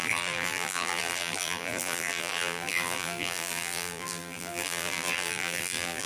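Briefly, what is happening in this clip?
Plastic candy wrapper crinkling and rustling in irregular crackles as it is handled and torn open.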